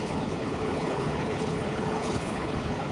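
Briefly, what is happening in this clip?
Steady traffic noise at a busy roadside, with vehicles running past.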